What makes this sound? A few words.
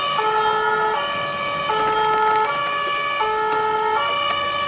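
siren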